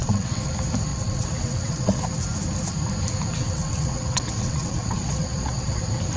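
Insects buzzing in a steady high drone over a low rumble, with a few faint clicks scattered through.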